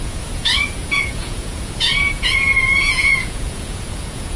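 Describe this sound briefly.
Young black-and-white kitten meowing repeatedly.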